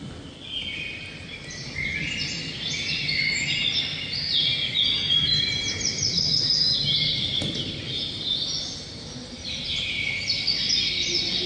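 Birdsong: many small birds chirping and trilling over one another, filling out about half a second in and going on without a break.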